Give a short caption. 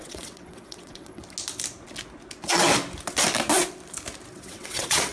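Brown packing tape being ripped off a bubble-wrap parcel and plastic bubble wrap crinkling and rustling in the hands.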